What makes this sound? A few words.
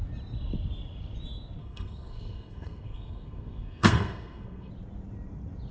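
construction work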